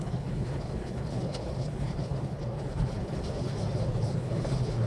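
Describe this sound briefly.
Mercedes-Benz X-Class X250d's 2.3-litre four-cylinder diesel and tyre noise heard from inside the cab while driving on asphalt.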